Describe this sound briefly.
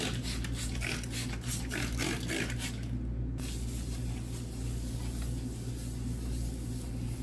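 Household items being picked up and set down on a granite kitchen countertop: scattered knocks and clatters.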